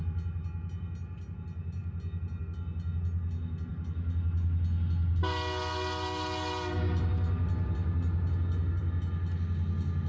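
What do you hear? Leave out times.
Air horn of a Wisconsin & Southern diesel freight locomotive sounding for a grade crossing as the train approaches.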